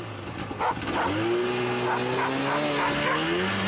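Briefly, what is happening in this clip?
A dog barks several times.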